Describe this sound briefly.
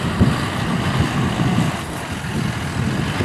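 John Deere 6140R tractor's diesel engine running hard under the load of a five-furrow Kverneland plough turning heavy wet soil.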